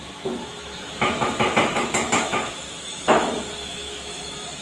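Metal pots and utensils clattering at a kitchen gas stove as a pot of water is set on to heat: a knock, a quick run of sharp taps, then one loud metal clank that rings briefly.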